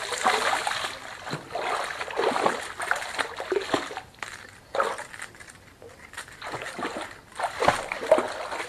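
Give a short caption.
Water splashing and sloshing in irregular bursts as a hooked fish thrashes at the surface on the line.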